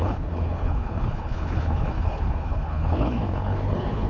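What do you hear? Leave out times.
Yamaha XT660's single-cylinder engine pulling the bike along under throttle on the move.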